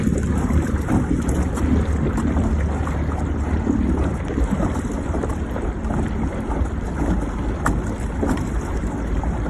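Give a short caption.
Steady wind buffeting the microphone in an open kayak, a low rumble over the wash of choppy lake water.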